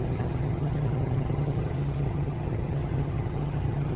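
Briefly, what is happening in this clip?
Cab-interior sound of a Mercedes-Benz Antos 1824 rigid lorry's diesel engine running as the lorry drives slowly, a steady low drone whose strength rises and falls with the engine speed, with road noise underneath.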